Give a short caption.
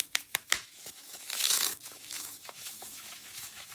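Hands crushing and crumbling blocks of oven-baked floral foam: dry, crisp crunching and crackling.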